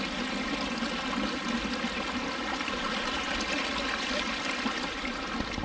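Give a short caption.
Shallow river water rushing and splashing around stone stepping stones: a steady flowing noise.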